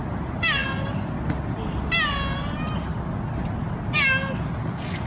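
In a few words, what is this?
cat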